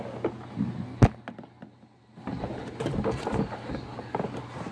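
Hard plastic Party Wagon toy van being handled: a sharp click about a second in, then a brief lull and scattered light knocks and rustling.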